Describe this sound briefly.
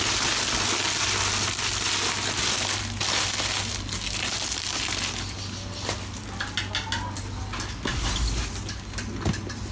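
Black plastic bag and brown packing wrap being crumpled and pulled off cardboard boxes.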